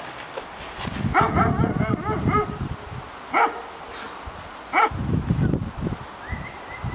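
A dog barking: a quick run of yips, then two single sharp barks more than a second apart.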